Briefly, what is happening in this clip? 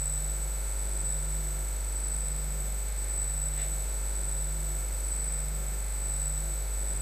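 Steady electrical mains hum from a sound system, with a thin high-pitched whine over it.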